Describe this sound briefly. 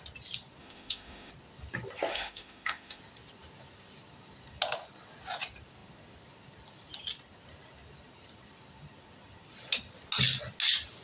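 A metal tablespoon scraping and tapping against a bowl as soft cookie dough is scooped out and dropped onto parchment paper. The sounds are short and scattered.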